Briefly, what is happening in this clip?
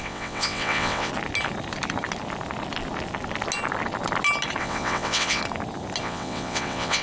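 Clam acqua pazza simmering in a shallow pan with a bubbling hiss, while a spoon stirs and ladles the broth and clinks against the clam shells and the pan rim about a dozen times.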